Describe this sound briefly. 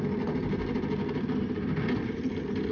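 A pedestal drill running and cutting through a thick steel plate: a steady machine noise with a few held tones.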